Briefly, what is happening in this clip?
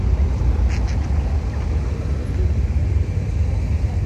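Road traffic on a rain-wet street: passing cars and a van with tyre hiss over a steady low rumble.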